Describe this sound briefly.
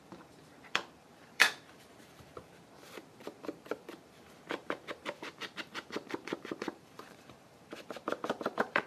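A few sharp knocks as things are put down on the work surface.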